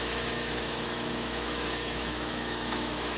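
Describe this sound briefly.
Carpet steam-cleaning (hot-water extraction) machine running with a steady motor hum.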